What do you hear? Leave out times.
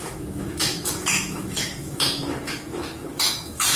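A man chewing a mouthful of raw beef salad and fresh herbs close to the microphone.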